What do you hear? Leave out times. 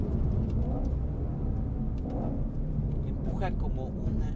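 Ford Shelby GT500's supercharged 5.2-litre V8 heard from inside the cabin under hard acceleration: the revs rise in a series of pulls, each ended by a quick upshift that drops the pitch.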